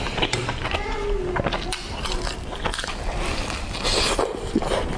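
Close-up eating sounds: a person chewing soft bread with many small wet clicks, then biting into a soft filled bread roll about four seconds in.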